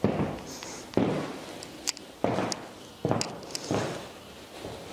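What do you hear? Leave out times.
High-heeled leather boots stepping on a hard studio floor.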